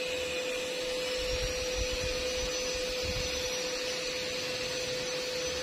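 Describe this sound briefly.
Steady machine hum and hiss with a constant mid-pitched whine while no arc is struck.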